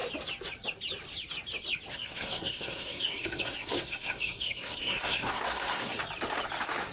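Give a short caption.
Domestic chickens with chicks clucking and peeping, with wing flutters and scattered sharp clicks.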